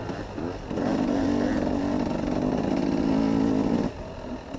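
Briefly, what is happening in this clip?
KTM 300 two-stroke dirt bike engine on the move, revving up and falling back again and again as the throttle is worked.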